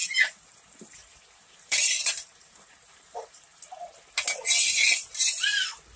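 Cooking spatula knocking and clinking against a frying pan: two sharp knocks about one and a half seconds in. A longer, high hissing clatter follows near the end.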